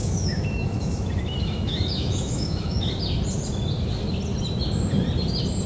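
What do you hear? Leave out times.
Small songbirds chirping and singing continuously in a busy, overlapping chorus, over a steady low background rumble.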